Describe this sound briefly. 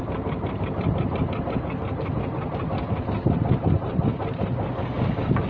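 Fishing boat's engine running steadily at trolling speed, a fast even chugging beat.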